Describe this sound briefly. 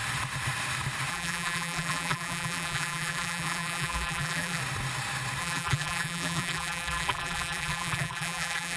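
Kawasaki ZX-10R's inline-four engine running steadily at freeway cruising speed, holding an even note, with wind rushing over the bike-mounted microphone.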